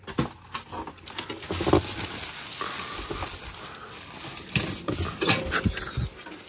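Rustling and scraping of styrofoam packing with scattered knocks as a large stainless steel fire pit is handled and lifted out of it.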